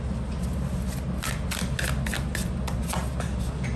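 Tarot cards being handled: a quick run of about eight sharp clicks and snaps of card against card as a card is drawn from the deck and laid down, over a steady low background hum.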